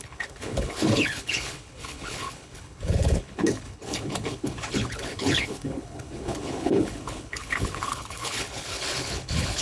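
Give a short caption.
Budgerigars in an aviary: scattered short chirps and a brief burst of chatter, among light clicks and wing flutters.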